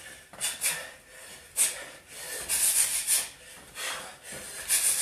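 Sharp hissing breaths out, forced with each punch of a shadowboxed combination of hooks, coming in quick clusters of two or three about every second.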